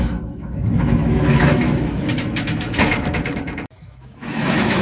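Armorgard TrekDror van drawer running on its runners, a rumbling rattle. It stops abruptly about three and a half seconds in and starts again shortly after.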